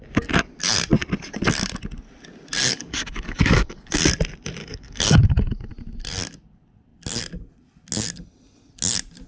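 Hand tap wrench turning a spiral flute tap as it cuts a 3 mm thread in a metal block, making short scraping strokes, irregular at first and then about one a second. There is one louder knock about five seconds in.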